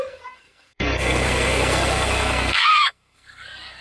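A loud, steady rumbling noise with a low hum for about two seconds, cut off by a short cry.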